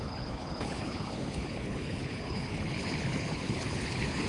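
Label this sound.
ocean waves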